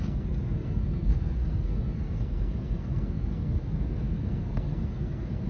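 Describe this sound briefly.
Cabin noise aboard an Airbus A320 rolling along a wet runway and turning off onto a taxiway after landing: a steady low rumble from the wheels and engines.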